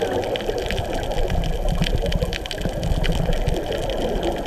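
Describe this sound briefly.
Underwater ambience picked up by a submerged camera: a steady, muffled rush of water with scattered faint clicks.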